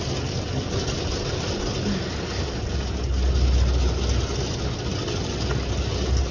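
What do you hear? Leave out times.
Heavy downpour of rain mixed with hail, a dense steady hiss full of fine pattering impacts.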